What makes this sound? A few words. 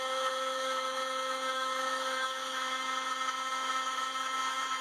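CNC router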